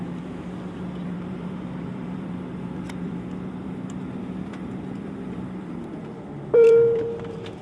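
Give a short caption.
Steady hum inside the cabin of a DHC-8-Q400 turboprop parked at the gate with its propellers winding down after engine shutdown.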